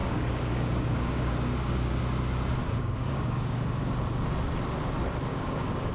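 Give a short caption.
Tricycle's small Honda motorcycle engine running steadily under way, with road and wind noise, heard from inside the sidecar.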